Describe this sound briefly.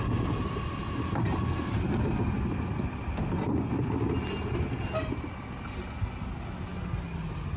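McNeilus rear-loader garbage truck collecting trash: its hydraulic cart tipper whines as carts are lifted and emptied into the hopper, with knocks and bangs of plastic carts and trash. The truck's diesel engine runs underneath.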